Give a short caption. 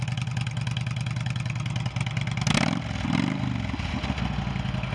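2007 Harley-Davidson Ultra Classic's air-cooled Twin Cam 96 V-twin idling steadily.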